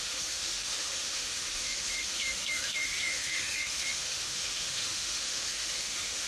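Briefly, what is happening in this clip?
Water splashing and trickling steadily into a garden koi pond, with a few sharper splashes now and then and faint bird chirps in the background.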